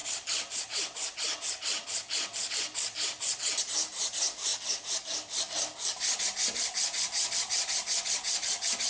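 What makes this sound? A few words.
sandpaper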